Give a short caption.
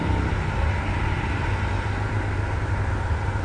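Hitachi hydraulic excavator's diesel engine running as the boom and bucket move.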